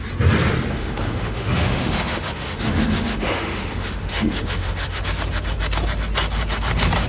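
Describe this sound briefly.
Fast, steady back-and-forth rubbing strokes of a hand tool or pad on a hard surface, as in sanding or scraping.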